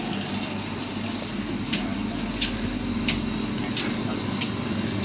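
Steady supermarket background hum from the cooling and ventilation, with faint sharp ticks about every two-thirds of a second from about two seconds in.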